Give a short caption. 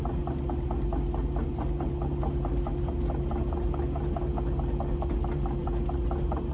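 Kubota KX080 excavator's diesel engine running steadily, with a constant whine over the engine note.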